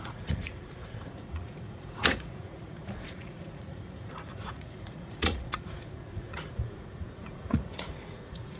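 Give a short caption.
Hands squeezing and pulling thick, gritty slime made from earthen excavation blocks soaked in water. Irregular wet squelches and drips as strands fall back into the bowl.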